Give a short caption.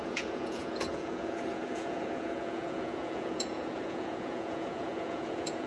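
LeBlond 24-inch sliding gap bed lathe running under power with its chuck spinning, a steady mechanical hum holding several steady pitches.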